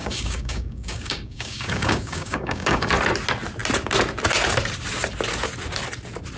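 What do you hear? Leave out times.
A square sheet of white paper handled and folded by hand along its creases: irregular rustling and crinkling as it is lifted and bent.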